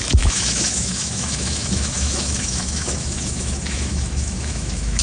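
Meat for tacos sizzling as it cooks: a steady hiss, with one sharp low thump near the start.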